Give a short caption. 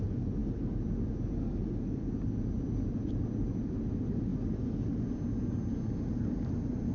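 Steady low roar of jet engines and airflow heard inside the cabin of an Airbus A320 in flight, with a faint high whine that drifts slightly upward.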